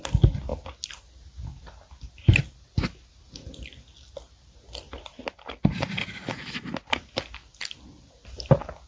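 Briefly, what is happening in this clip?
Close-miked chewing and wet mouth clicks from eating chocolate cream cake with strawberries, continuing steadily.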